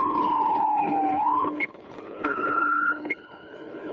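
Police siren in a slow wail, its pitch sliding down and then climbing back up, over a steady low hum that cuts out about one and a half seconds in and again near the end.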